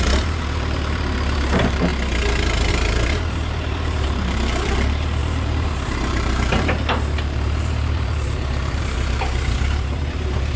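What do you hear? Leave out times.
Case Poclain 688 tracked excavator's engine running steadily under load as the machine is driven down off a low-loader trailer, with a few sharp knocks and clanks along the way.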